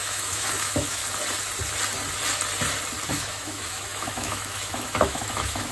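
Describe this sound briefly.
Minced meat and peas sizzling in a frying pan, stirred with a wooden spoon that scrapes and now and then knocks against the pan, over a steady frying hiss.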